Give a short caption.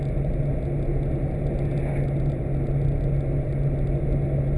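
Car being driven: a steady low engine drone with road noise.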